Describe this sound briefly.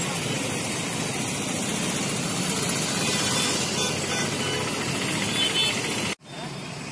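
Jammed street traffic: motorcycle and car engines running, with horns honking several times over it and people talking.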